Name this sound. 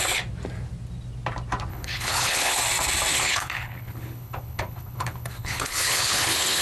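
electric screwdriver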